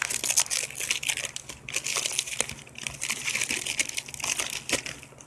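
Gift wrapping paper being crumpled and pulled open by hand, a continuous run of small irregular crackles as the present is unwrapped.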